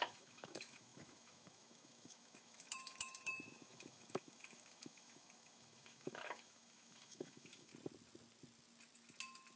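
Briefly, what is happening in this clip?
A small metal toy bell in a parrot's cage ringing as the parrot knocks it with its beak.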